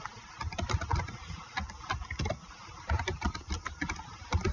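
Computer keyboard being typed on: a quick, irregular run of soft key clicks.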